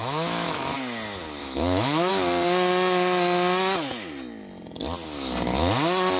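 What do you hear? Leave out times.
Echo CS-620P two-stroke chainsaw cutting wood under load.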